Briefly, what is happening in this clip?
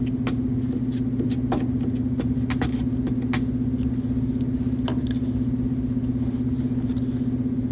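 A steady low hum throughout, with a few faint taps and rustles as construction-paper pieces are handled and pressed down with a glue stick.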